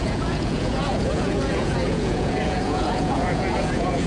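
Indistinct voices of several people over a steady low rumble, the running engine of the boat they are aboard.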